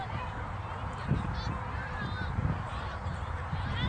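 Wind rumbling on the microphone, with faint distant shouts and calls scattered through it.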